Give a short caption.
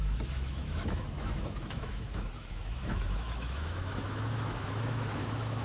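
Truck engine pulling hard under load as the tyres plough through a deep muddy water hole, water splashing and spraying off the wheel. The engine note climbs and holds.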